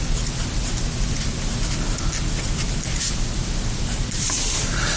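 A pen writing on lined notebook paper: faint, short strokes of the tip across the page, one after another.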